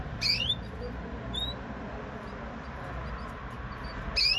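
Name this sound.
canary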